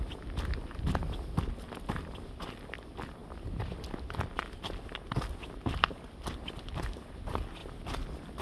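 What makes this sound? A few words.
footsteps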